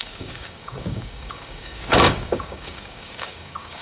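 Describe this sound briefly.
Footsteps and light knocks and rustles of bags being carried and set down.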